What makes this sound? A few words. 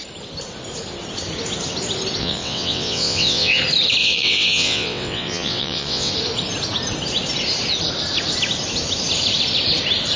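birdsong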